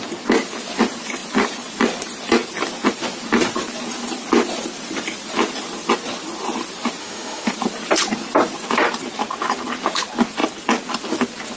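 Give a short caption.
Grey clay lumps being bitten and chewed.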